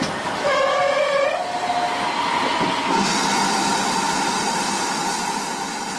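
GWR 4575-class 'Small Prairie' 2-6-2T steam locomotive running, with a couple of clicks and a brief pitched tone that steps up in pitch about half a second in. About three seconds in, a sudden loud hiss of escaping steam starts and carries on as steam billows around the engine.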